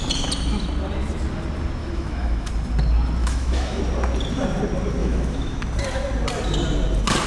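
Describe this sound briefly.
Badminton rally: sharp racket strikes on the shuttlecock at irregular intervals and short high squeaks of court shoes on the wooden floor, with a low steady hum underneath.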